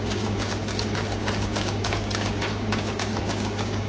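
Tarot cards being shuffled by hand: a quick, uneven run of card-edge clicks and slaps, several a second, over a steady low hum.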